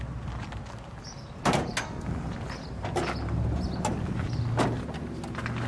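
The hood of a 1957 Dodge Coronet being unlatched and raised: a sharp metal clunk about one and a half seconds in, then several clicks and knocks as the latch lets go and the hood is lifted open.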